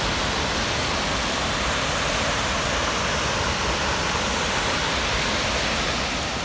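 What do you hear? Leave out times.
Steady rushing of water released through a dam gate and churning in the river below.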